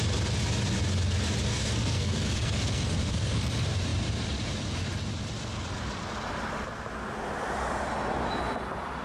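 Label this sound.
freight train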